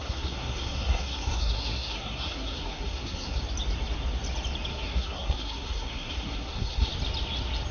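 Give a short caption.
Small woodland birds calling and singing on and off: many short chirps and rapid trills, with brief gliding notes later on. Under them runs a steady low rumble.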